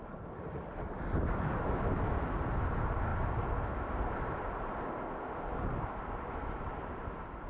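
Wind noise on the microphone mixed with rushing water, growing louder about a second in and holding there.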